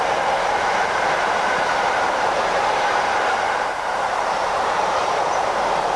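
Empty enclosed car-carrier wagons of a freight train rolling steadily past close by: an even, continuous noise of wheels running on the rails, dipping slightly about four seconds in.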